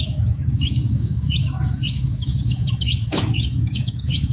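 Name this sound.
quail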